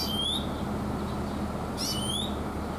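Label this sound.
greenfinch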